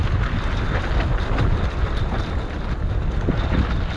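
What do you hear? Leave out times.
Wind buffeting the microphone with a heavy rumble, over the steady rush and slap of choppy lake water against a Sunfish sailboat's hull.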